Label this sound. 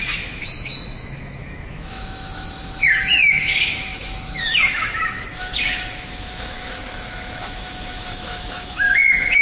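bird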